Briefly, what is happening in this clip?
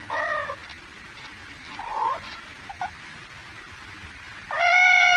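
A domestic cat gives a few faint short mews.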